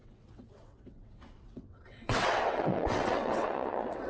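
A shotgun fires once about two seconds in: a sudden loud crack with a long echo that dies away over the next second and a half, and a second, smaller sharp crack inside the echo.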